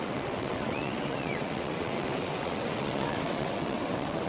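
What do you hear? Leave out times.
Surf washing steadily onto a sandy beach, an even hiss of breaking waves and foam.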